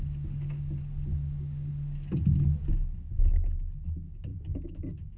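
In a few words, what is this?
trolling motor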